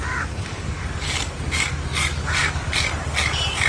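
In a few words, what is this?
fish scaler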